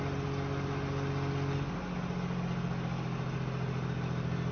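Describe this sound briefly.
Stick arc welding: a welding machine runs with a steady hum that shifts in pitch and strength several times, under the hiss and crackle of the arc.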